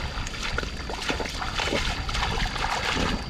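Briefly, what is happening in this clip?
Water splashing and sloshing as a person wades through a flooded, muddy rice paddy, dragging something on a rope through the mud.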